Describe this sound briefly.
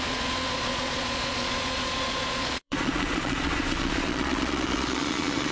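Terra Select T5 drum screening machine running steadily with a constant engine and machinery drone.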